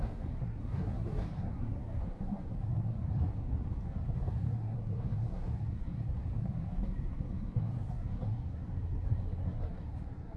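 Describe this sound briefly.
Onboard running sound of a KiHa 48 500-series diesel railcar.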